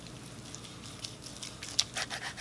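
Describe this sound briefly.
A long slicing knife cutting through a smoked pork collar with a crusty bark on a wooden board: soft, moist squishing with faint scattered crackles and clicks.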